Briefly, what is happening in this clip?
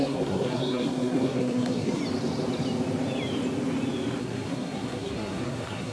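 Outdoor ambience: small birds chirping over a steady low hum.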